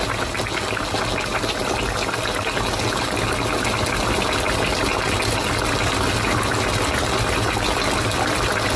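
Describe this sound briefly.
Pot of okra soup simmering on the stove.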